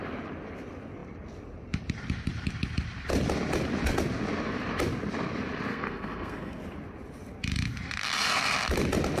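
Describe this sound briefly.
Consumer fireworks going off in volleys.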